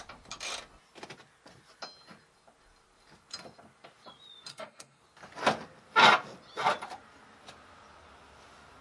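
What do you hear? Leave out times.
A hand ratchet clicking in quick, irregular runs as the tow hook bolts behind a Mazda Miata's front bumper are turned.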